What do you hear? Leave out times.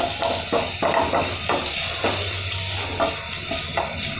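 Minced ginger, garlic and chili flakes sizzling in oil in a non-stick pan.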